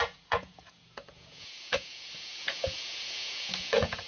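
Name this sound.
machete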